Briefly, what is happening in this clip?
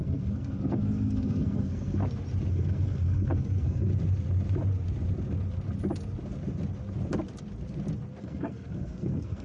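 Inside a car driving slowly in the rain: a steady low engine hum, with scattered sharp ticks of rain on the car and the windscreen wipers sweeping.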